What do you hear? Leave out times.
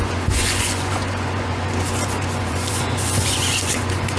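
Comic books in plastic bags with backing boards being handled: soft rustling and a few light taps.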